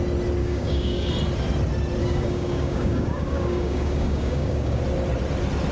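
City street traffic: a steady low rumble of engines with a constant engine hum, a brief high chirp about a second in, and voices in the background.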